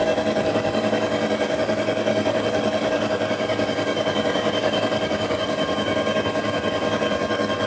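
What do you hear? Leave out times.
Bell 205A-1 (Huey) helicopter heard from inside the cabin while climbing out after takeoff: the steady, rapid beat of the main rotor under the constant whine of the turbine engine and gearbox.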